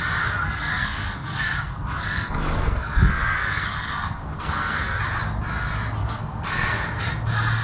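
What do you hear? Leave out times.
Crow-family birds cawing repeatedly, call after call, over a steady low hum.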